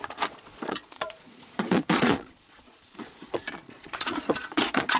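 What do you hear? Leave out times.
Rummaging through plastic organizer cases and tools in a storage drawer.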